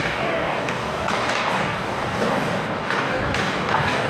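Ice hockey play in an arena: several sharp knocks and taps of sticks and puck, scattered about half a second to a second apart, over a steady rink hum.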